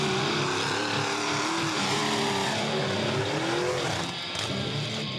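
Mud-racing truck's engine revving hard, its pitch wavering up and down. About four seconds in, the sound changes and drops a little.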